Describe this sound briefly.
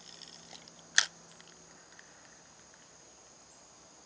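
Insects chirring steadily in a high, even drone. A few faint ticks come early.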